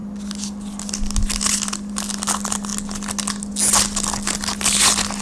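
Foil wrapper of a Topps Valor football card pack being torn open and crinkled by hand: a dense crackle that starts about half a second in and is loudest near the end. A steady low hum runs underneath.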